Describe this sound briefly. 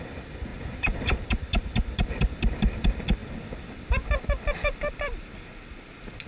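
Footsteps crunching on dry grass and leaves.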